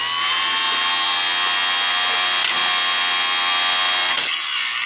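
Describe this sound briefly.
Grinder motor of a homemade cam-driven band saw blade sharpener, running steadily while it sharpens a Wood-Mizer silver tip bandsaw blade.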